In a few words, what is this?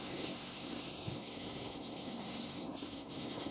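spray gun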